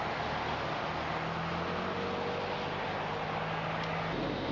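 Steady running noise of a vehicle engine, with a low droning hum that cuts off about four seconds in.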